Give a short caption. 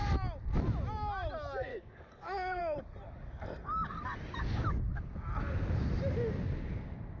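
Wind rushing over and buffeting the ride's onboard microphone as two riders are flung through the air on a SlingShot reverse-bungee catapult ride. Their screams and yells cut in again and again over the wind noise.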